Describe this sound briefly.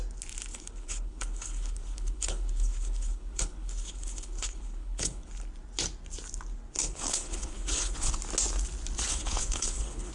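Fingers pressing and squeezing crunchy white slime in a plastic tub.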